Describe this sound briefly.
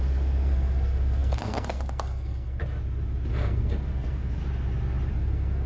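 Car tyre rolling over plastic felt-tip markers, cracking and snapping them in scattered sharp cracks, over the steady low rumble of the car's engine.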